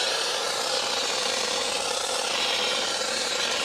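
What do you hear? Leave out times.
Kärcher SC 4 EasyFix steam cleaner hissing steadily as steam jets through its round bristle brush while it is scrubbed over a car door card.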